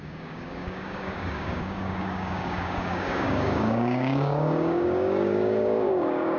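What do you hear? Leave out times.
Stage 2-tuned BMW M5 F90's twin-turbo 4.4-litre V8 exhaust revving and accelerating hard, the pitch climbing and dropping back at each gear change.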